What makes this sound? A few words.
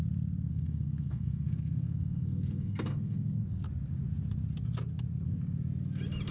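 motorcycle engine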